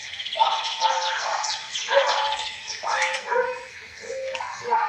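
A dog barking repeatedly in short calls, with birds chirping in a fast, high trill behind it.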